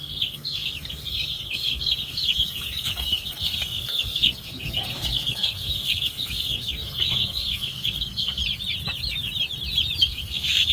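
A brood of young chicks peeping continuously, many high, short, falling chirps overlapping.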